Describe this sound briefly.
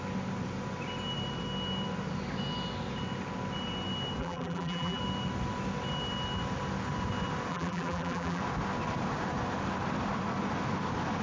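Electric multiple-unit passenger train humming steadily.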